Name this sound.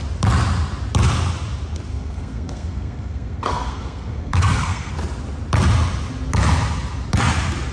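basketball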